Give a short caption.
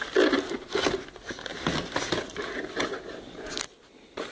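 Cardboard and plastic packaging of a webcam box being handled and opened: irregular rustling, crinkling and scraping as the inner cardboard tray is slid out.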